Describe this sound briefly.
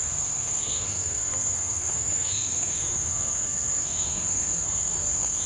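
Insects trilling in one steady, high-pitched drone, with faint short rustles and taps over it.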